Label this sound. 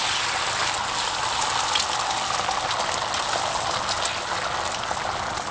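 frying egg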